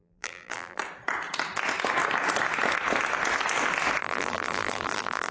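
About a second of near silence, then a few scattered claps that quickly swell into a full audience applauding, easing off slightly near the end.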